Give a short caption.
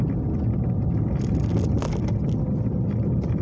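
Car engine and road noise heard from inside the cabin as the car pulls away in traffic.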